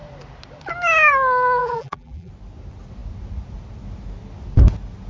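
A cat gives one long meow, falling in pitch, about a second in. Near the end comes a single loud, sharp thump.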